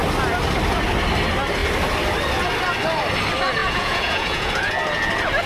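Mine-train roller coaster running along its track, a steady heavy rumble with wind on the microphone, and riders' voices and drawn-out yells over it, more of them near the end.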